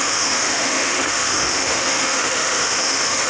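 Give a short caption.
Beko electric hand mixer running, its twin beaters whisking flour into a thick chocolate brownie batter in a bowl.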